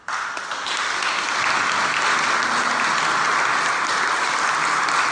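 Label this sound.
applause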